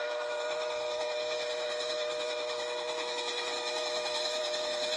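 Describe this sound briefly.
Steam locomotive whistle of Grand Trunk Western 4-8-4 No. 6325 sounding the grade-crossing signal, long, long, short, long, several notes at once, over the steady noise of the approaching train. It is heard played back through a laptop speaker.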